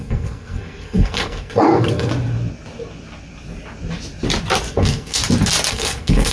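A pet dog barks once about one and a half seconds in. In the second half come quick light clicks and rustling of trading cards and foil booster packs being handled.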